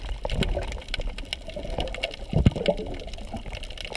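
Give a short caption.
Muffled underwater sound from a camera carried by a swimmer: water swishing and swelling irregularly.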